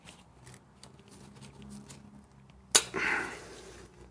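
Locking pliers twisting a seized, rusted screw on a Toyota e-locker actuator's motor housing: faint creaks and ticks, then about three seconds in a sharp crack as the screw breaks free, followed by a brief scraping as it starts to turn.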